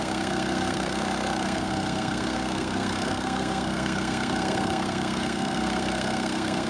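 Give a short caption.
Portable engine-driven balloon inflator fan running steadily at constant speed, blowing cold air into a hot air balloon envelope during cold inflation.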